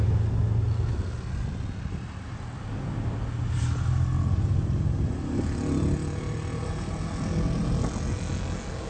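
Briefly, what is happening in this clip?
City buses' diesel engines running at a bus stop: one bus pulls away while others draw up, over steady street traffic.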